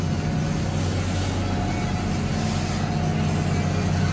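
Lobster boat's engine running steadily underway, a deep even drone with no change in pitch.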